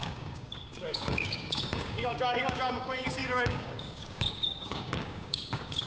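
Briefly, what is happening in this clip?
A basketball dribbled on a hardwood gym floor, with repeated bounces ringing in a large indoor hall.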